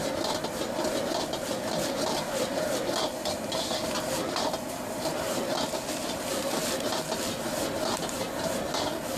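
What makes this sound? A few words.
wok stir-frying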